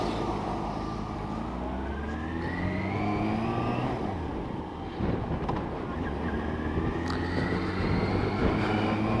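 Motorcycle engine pulling away from a stop and accelerating, its pitch rising steadily. There is one upshift about halfway through, after which it climbs again.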